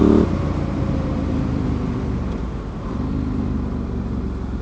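Yamaha Tenere 700's parallel-twin engine pulling under throttle, then the throttle shuts about half a second in and the engine drops to a lower, quieter rumble as the bike rolls on.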